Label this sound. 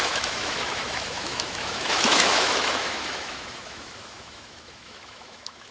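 waves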